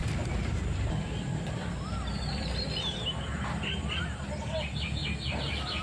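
Birds chirping and calling, with a quick run of about eight repeated notes about four and a half seconds in.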